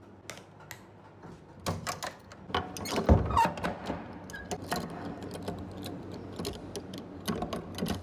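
A door being locked: a metal sliding bolt rattled across and a padlock clicked shut on its hasp, heard as a run of sharp metallic clicks and knocks, loudest in a cluster about three seconds in.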